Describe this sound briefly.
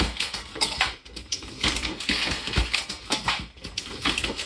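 Continuous metallic clatter and clinking of bullets in a motor-driven 3D-printed bullet feeder while a progressive reloading press is cycled.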